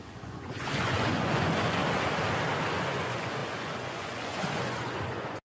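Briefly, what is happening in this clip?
Ocean surf.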